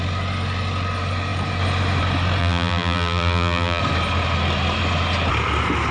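Steady low tractor engine running sound, with a slight shift in its low pitch about five and a half seconds in.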